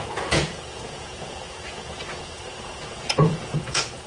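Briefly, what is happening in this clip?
Chopped pepperoni frying in oil in a skillet with a faint steady sizzle.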